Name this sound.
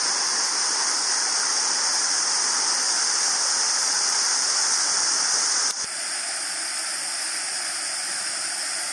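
waterfall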